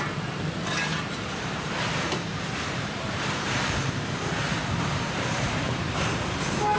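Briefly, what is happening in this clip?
Steady road traffic with engines running past.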